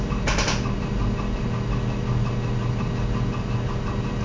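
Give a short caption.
A steady low hum made of several even tones at a constant level.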